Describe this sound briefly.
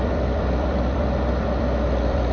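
Caterpillar tracked hydraulic excavator's diesel engine running steadily with a deep, even hum.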